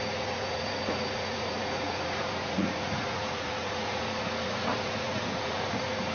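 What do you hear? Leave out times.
Canister vacuum cleaner running steadily, a constant hiss with a steady whine in it, as it is pushed across the floor, with a few short knocks scattered through.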